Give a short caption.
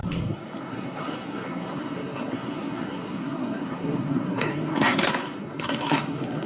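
Plastic food containers knocking against each other and the shelf as they are pushed into a freezer.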